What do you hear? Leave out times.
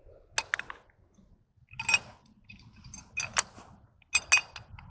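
Sharp metallic clinks and clicks, about eight spread irregularly, with a brief ring to each.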